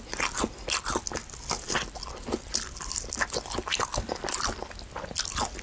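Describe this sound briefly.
Close-miked eating sounds.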